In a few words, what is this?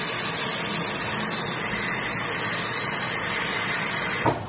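faucet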